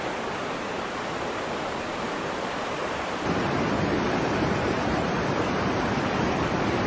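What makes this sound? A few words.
river water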